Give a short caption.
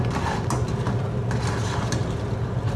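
Wooden spatula scraping and knocking against a nonstick wok as fried chicken wings are tossed in a sticky sauce, in irregular clacks with the sauce sizzling underneath.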